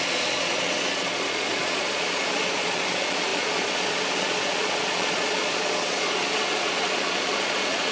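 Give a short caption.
Table saw running steadily at full speed with a constant whine, just after spinning up.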